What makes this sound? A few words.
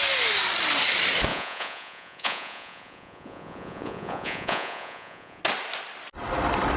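angle grinder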